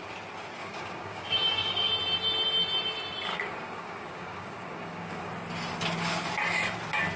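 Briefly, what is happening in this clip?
Steel ladle scraping and clinking against a steel pot of sugar syrup.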